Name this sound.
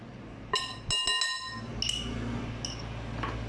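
spoon and spice jar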